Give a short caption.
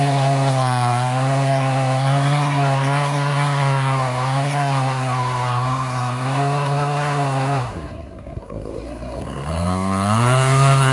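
Chainsaw running at full throttle through a felling cut at the base of a tree trunk, its pitch wavering as the chain bites.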